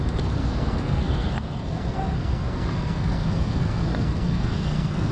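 Steady low rumble of traffic and wind noise picked up while riding a bicycle slowly, with a few faint light clicks.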